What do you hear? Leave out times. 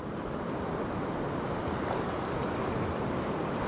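Steady rush of a fast-flowing mountain river's current.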